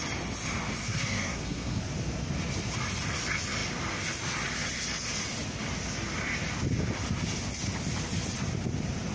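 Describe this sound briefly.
Steady low engine rumble, mixed with wind buffeting the microphone.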